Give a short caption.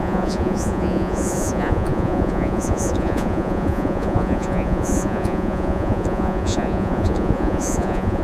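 Steady in-flight cabin noise of a Boeing 787 Dreamliner: an even, low rumble of engines and airflow, with scattered faint clicks.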